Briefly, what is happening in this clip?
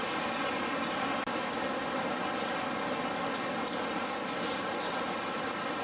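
Steady simulated rain falling on a corrugated metal roof and wet wire mesh, an even patter with no let-up.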